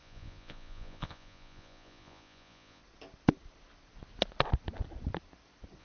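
Scattered sharp clicks and knocks of hard plastic LEGO Bionicle pieces being handled, with a quick run of them a little past the middle.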